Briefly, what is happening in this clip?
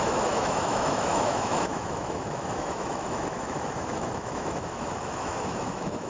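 Rough storm sea breaking against a harbour breakwater, with gusting wind on the microphone: a loud, steady rushing noise.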